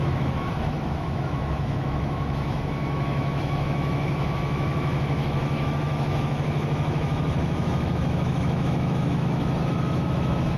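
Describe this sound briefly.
Kantō Railway Jōsō Line diesel railcar running, heard from inside the passenger cabin.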